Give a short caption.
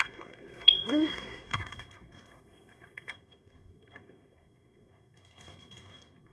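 Hard plastic toy train pieces clicking and rattling irregularly as a toy Thomas engine is handled and turned on a plastic turntable.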